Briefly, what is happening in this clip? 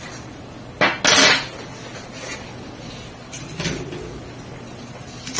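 Hard white plastic frames and body of an LED ceiling light being handled and knocked together during assembly: scattered clicks and clatters.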